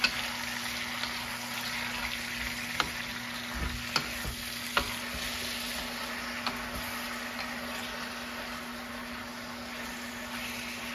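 Sliced zucchini frying in olive oil in a pan: an even sizzle, with a wooden spoon knocking against the pan a few times as the slices are stirred and tossed. The sizzle cuts off suddenly near the end.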